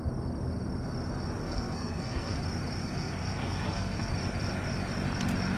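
Crickets chirping in a steady, even pulsing trill, over a low background hiss.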